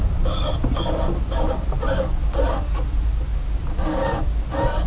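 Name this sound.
rubbing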